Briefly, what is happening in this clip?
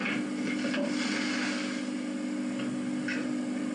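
Irregular knocks and clinks of wood and metal as the parts of a wooden basket wine press are handled and fitted, over a steady low hum.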